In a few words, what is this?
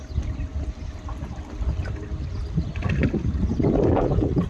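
wind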